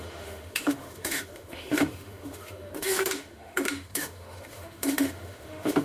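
Steel ladle stirring chunks of brinjal curry in a metal cooking pot, knocking and scraping against the pot's sides and bottom in irregular clinks, about two a second.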